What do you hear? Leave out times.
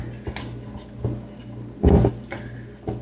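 Pie crust dough being pressed and patched by hand into a metal pie tin: soft dough handling and small knocks.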